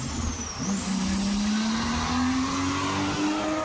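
Car engine pulling hard: the revs drop at a gear change about half a second in, then climb steadily through the next gear, with a high whine rising alongside until the revs fall away just before the end.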